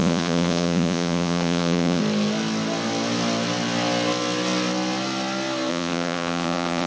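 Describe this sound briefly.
Small-block V8 of a Chevrolet 4x4 pulling truck running at full throttle under heavy load as it drags a weight-transfer sled. The note holds high and fairly steady.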